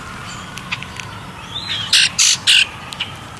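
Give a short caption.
A distant siren wailing, rising and falling over a steady low background hum, while blackbirds feeding close by give harsh, squeaky calls.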